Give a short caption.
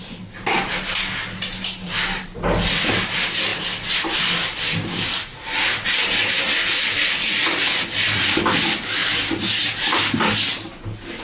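Electrical cables being handled and worked into the breakers of a consumer unit: irregular rubbing and scraping of the wires against the board, with a few sharp clicks.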